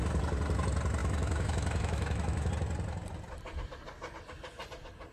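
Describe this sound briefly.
A diesel multiple-unit train running.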